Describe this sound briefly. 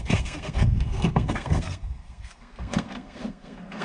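Rubbing, scraping and irregular knocks as a black plastic under-car splash shield is pulled loose by hand and handled.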